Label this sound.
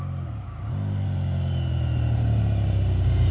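motorcycle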